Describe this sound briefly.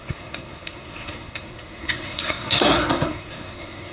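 Wooden PPSh-41 replica being handled. A few light clicks come from a small tool worked in its receiver.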